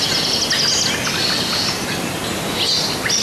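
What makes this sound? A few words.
insects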